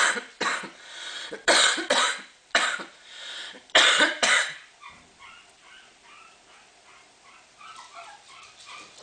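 Four or five loud, harsh cough-like bursts in the first half. After them, many faint short squeaks and whimpers from three-week-old Chihuahua puppies.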